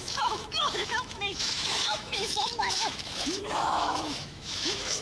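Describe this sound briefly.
A woman crying out over and over in short, high-pitched, wavering yells with no clear words.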